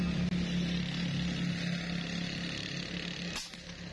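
A motor vehicle's engine running steadily with a low hum. A single sharp crack comes about three and a half seconds in.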